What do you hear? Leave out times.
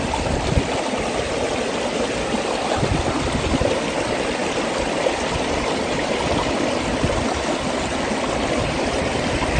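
Shallow creek rushing and gurgling steadily over rocks in a riffle.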